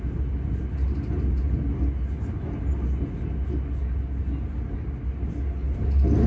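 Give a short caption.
Class 385 electric multiple unit running, heard from inside the carriage: a steady low rumble with faint steady tones from the traction motors.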